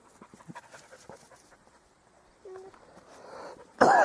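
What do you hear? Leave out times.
Dog panting close by.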